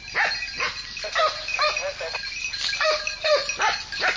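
Boar-hunting hounds baying on wild boar: a quick run of yelping bays, each falling in pitch, from several dogs at once.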